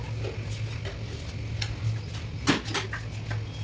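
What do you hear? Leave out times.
Light knocks, clicks and rustles of tools and a paper piping cone handled on a stone countertop.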